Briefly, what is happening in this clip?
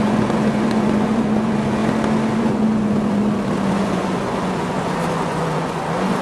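Dodge Viper X10's V10 engine heard from inside the cabin, driven hard around a lap.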